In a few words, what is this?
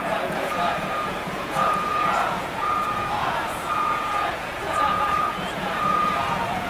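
reversing alarm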